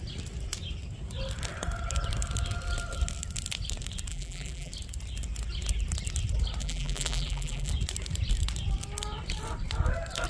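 Dry grass and brush burning with scattered sharp crackles and pops. Chickens call in the background: one drawn-out call about two seconds in and a few short clucks near the end.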